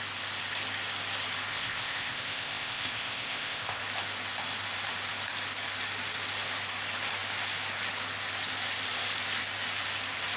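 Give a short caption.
Sliced pork and onion frying in oil in a frying pan, a steady sizzling hiss that grows slightly louder.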